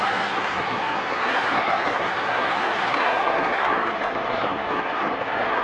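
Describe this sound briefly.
Jet engine noise from an Airbus A380-861 rolling out on the runway after landing.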